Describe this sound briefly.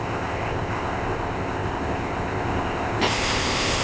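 Rhine Falls, a 23-metre-high waterfall on the Rhine, roaring: a loud, steady rush of crashing water.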